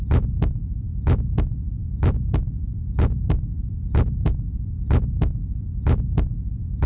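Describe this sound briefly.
Loud electrical hum in the audio track.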